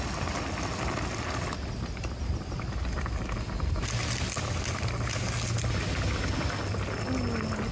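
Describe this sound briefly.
Soup bubbling in a pan on a portable gas stove, over a steady low rumble.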